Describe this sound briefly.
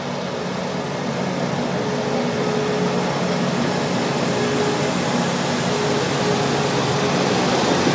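Rail-grinding train approaching and passing: a diesel engine hum under a harsh, even grinding noise from its grinding stones working the rails.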